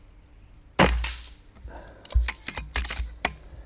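A single air-rifle shot about a second in, a sharp crack with a short echoing tail, followed by a quick run of sharp mechanical clicks and knocks over the next second and a half.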